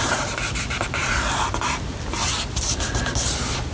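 Hands smoothing and pressing a glued sheet of paper flat onto a book cover: faint, dry rubbing of skin over paper, with a few small taps.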